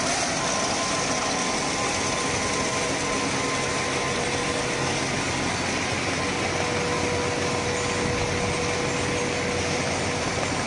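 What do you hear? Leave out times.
Welding-electrode production machinery running: a steady mechanical drone and hiss with a faint steady whine.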